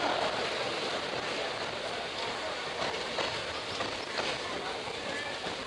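Indian Railways passenger coach rolling slowly out of a station, heard from the open door: a steady rumble of wheels on rail, with several sharp clicks from about halfway as the wheels pass over rail joints.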